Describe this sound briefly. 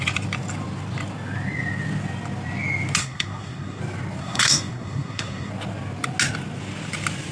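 Sharp metallic clicks and taps as a strip of steel staples is handled on concrete and a craft-knife blade prises staples off it.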